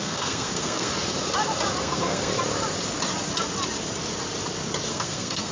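Shredded cabbage, greens and noodles sizzling in a large wok as they are stir-fried, with a steady hiss. Metal utensils clink and scrape against the pan now and then, in irregular single taps.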